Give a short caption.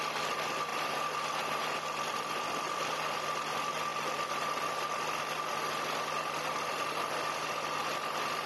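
Borewell drilling rig running steadily: a loud, dense machine noise with a steady high whine through it.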